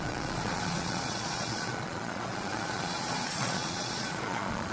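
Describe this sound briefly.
Metal lathe running with a cutting tool grooving a spinning metal shaft.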